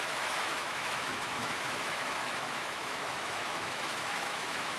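Steady rain falling, an even hiss with no separate drops or other events standing out.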